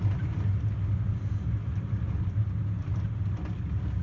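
Small mountain train running along the line, heard on board as a steady low rumble.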